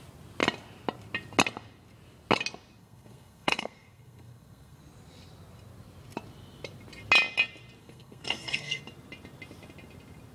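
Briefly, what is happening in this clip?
Sharp clinks and knocks from a hard piggy bank being stepped on and rocked against a concrete floor under a sneaker sole. The clinks come in two clusters.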